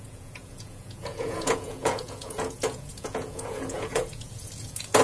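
Halved cashews and almonds frying in hot desi ghee in a nonstick pan: a sizzle with crackles, stirred with a spatula that scrapes and taps the pan several times, with a sharper knock near the end.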